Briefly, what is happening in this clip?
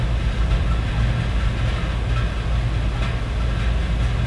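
Steady rain falling on a tin roof, a fine patter over a deep continuous rumble, with no single thunderclap standing out.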